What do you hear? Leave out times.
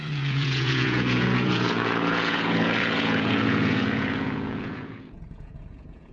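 Propeller airplane engine flying past.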